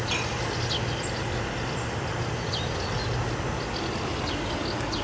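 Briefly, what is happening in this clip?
Outdoor background ambience: a steady low rumble with scattered faint, short high chirps.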